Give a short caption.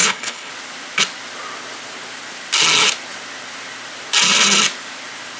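Camera shutter firing: one short burst, a single click.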